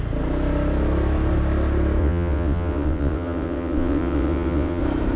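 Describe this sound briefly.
Car engine and road noise heard from inside a moving car.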